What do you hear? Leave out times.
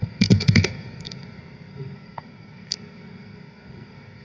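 Clicks from working a laptop computer.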